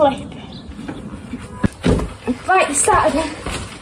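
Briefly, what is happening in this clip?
Children's voices and laughter.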